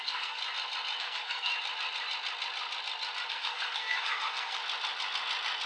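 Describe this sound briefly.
Model locomotive sound decoder playing an Irish 121 class diesel's early-engine sound through a tiny double iPhone speaker, thin and without bass.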